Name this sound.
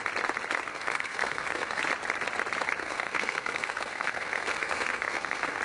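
applause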